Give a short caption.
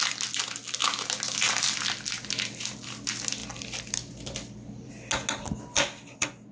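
Thin clear plastic bag crinkling and rustling as it is handled and opened to get a coin out.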